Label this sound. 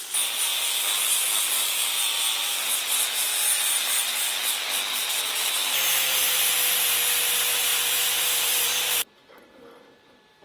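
angle grinder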